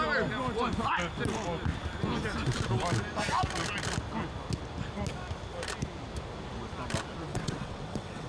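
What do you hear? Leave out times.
A football being kicked and passed on a grass pitch: repeated short, sharp thuds of boot on ball.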